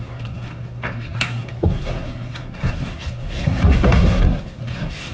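Bumps, knocks and scraping of a plastic-wrapped LG washing machine being carried up stairs and through a doorway, with its wrap crinkling. A few separate knocks come in the first half, then a louder stretch of thudding and scraping about three and a half seconds in.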